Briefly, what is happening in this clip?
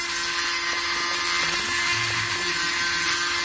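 Small high-speed rotary drill running steadily, its bit grinding into a pink agate held in water. A steady whine sits over a hiss of grinding.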